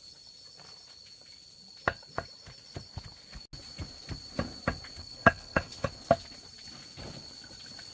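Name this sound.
insects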